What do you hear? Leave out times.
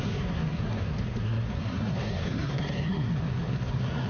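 Steady road traffic: motorcycle and scooter engines and cars passing continuously, a dense low engine noise that never lets up.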